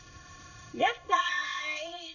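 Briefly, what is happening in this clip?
A high voice singing.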